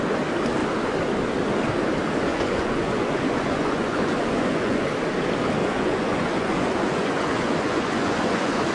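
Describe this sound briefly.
Glacier-fed river rushing fast over a gravel bed in a steady, even rush of water.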